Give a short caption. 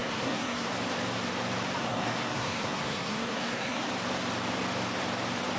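Speedboat engine running steadily at towing speed, with the rush of the churning wake behind the boat.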